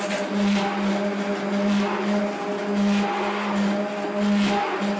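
Immersion hand blender running steadily, blending oat flakes in hot water. The hum swells and dips about once a second as the blender is worked up and down in the jug.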